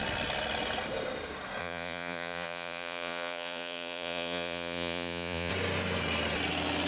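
Fendt 816 tractor's diesel engine working under load as it pulls a Quivogne Blackbear stubble cultivator, running steadily; a low engine hum grows stronger about halfway through as the tractor comes closer.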